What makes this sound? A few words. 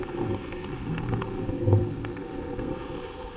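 wind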